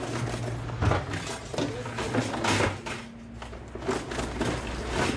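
Irregular clatter and knocks from handling metal barbecue gear at a barrel grill, about five sharp strikes spread over a few seconds, over a steady low hum.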